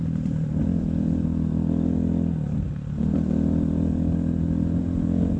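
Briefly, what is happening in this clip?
Templar 250 dirt bike engine running under the rider on a trail ride, its note rising and falling as the throttle is opened and eased, dropping off briefly several times.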